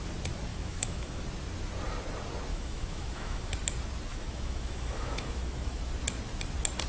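Computer mouse clicking: single clicks a second or more apart, then a quicker run of about five clicks near the end, over a steady low hum.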